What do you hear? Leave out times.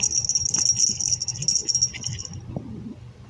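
A cat playing with a strip of receipt paper.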